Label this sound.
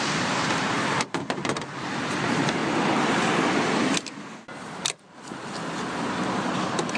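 traffic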